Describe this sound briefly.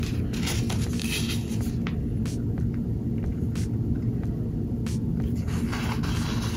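Paper stickers being handled and peeled off their backing sheet.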